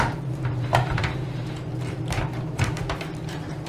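A power supply carrying a 3.5-inch hard drive being pressed back into a Mini-ITX computer case: a handful of light knocks and clicks of parts against the case, over a low steady hum.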